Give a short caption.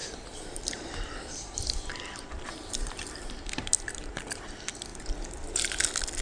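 A person chewing and biting crispy fried chicken (McDonald's ayam goreng), with many scattered crackles of the fried coating between the chews.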